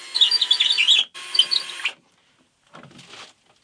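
Metabo cordless drill-driver backing a screw out of a wooden dust cowl: the motor whines with a high, wavering squeal over it, in two runs with a short break about a second in, and stops about two seconds in. A little after, brief low knocking and rubbing as the cowl is lifted off.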